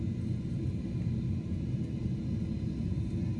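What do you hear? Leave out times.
Steady low rumble of an airliner's engines and rushing air heard inside the passenger cabin in flight, with a few faint steady high tones over it.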